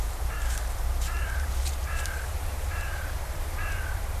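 A bird calling five times, about once a second, each call short, over a steady low rumble.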